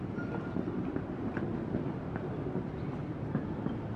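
Steady low rumble of busy city background noise, with a few scattered sharp clicks standing out, the loudest two close together near the end.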